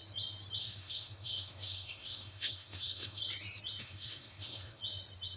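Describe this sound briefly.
Rainforest insect chorus.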